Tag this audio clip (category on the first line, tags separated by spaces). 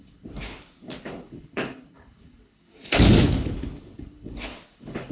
Sound effects > Objects / House appliances
Phone-recording shower close open door foley